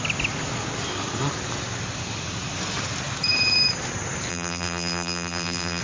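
Brushless electric motor of a foam RC plane driving its propeller, heard from an onboard camera as a steady rough buzz mixed with wind rush. A few short high chirps just after the start and a short high tone about three and a half seconds in.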